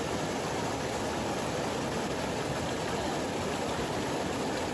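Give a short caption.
Waterfall's rushing water, a steady, even rush.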